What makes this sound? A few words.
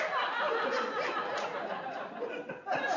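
audience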